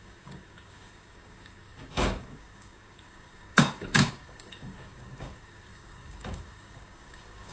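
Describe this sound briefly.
Kitchenware being handled and set down: a series of sharp knocks and clatters, some in quick pairs, over a low steady background.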